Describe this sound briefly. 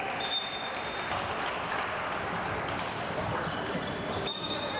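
Sound of an indoor handball match: the ball bouncing on the court floor amid shouting from players and spectators, echoing in a large sports hall.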